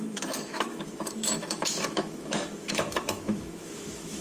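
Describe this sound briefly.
Small steel engine parts clicking and clinking irregularly as they are handled and seated in an aluminium motorcycle crankcase half during gearbox assembly, over a steady low hum.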